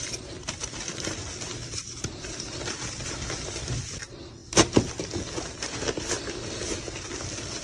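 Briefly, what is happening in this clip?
Reformed gym chalk blocks being crushed and crumbled by hand.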